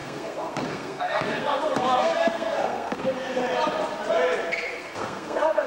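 Basketball game play: players' voices calling out across the court, mixed with the ball bouncing and a few sharp knocks on the court floor.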